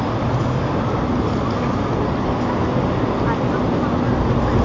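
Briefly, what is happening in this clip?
Powerboat engines running at speed over the rush of spray and wind.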